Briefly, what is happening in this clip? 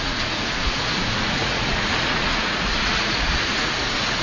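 City street traffic in the rain: engines running and tyres hissing on wet asphalt over a steady wash of rain noise.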